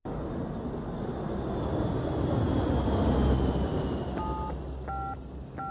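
Jet aircraft engine noise, a steady rush with a high whine slowly falling in pitch. Near the end, three telephone keypad tones are dialed, each a short two-note beep.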